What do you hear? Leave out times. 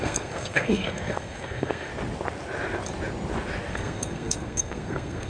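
Footsteps of a person walking on an asphalt path, with scattered faint high ticks.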